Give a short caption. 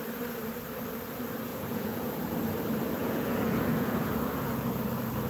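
A honeybee swarm buzzing.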